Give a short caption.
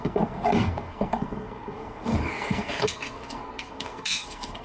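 Irregular clicks, knocks and creaks as a long-handled hand tool is squeezed and worked against the plastic wall of a Packout case.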